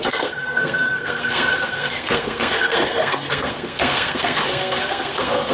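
Cardboard scraping, rubbing and knocking as a flat-packed folding table box is slid out of a cardboard shipping carton, in a string of short handling noises.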